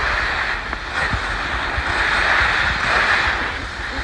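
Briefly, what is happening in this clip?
Skis hissing and scraping over packed snow, swelling and fading with each turn, with wind rumbling on the microphone.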